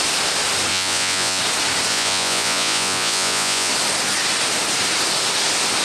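Steady hiss of background noise with a faint low hum beneath it, and no distinct sounds standing out.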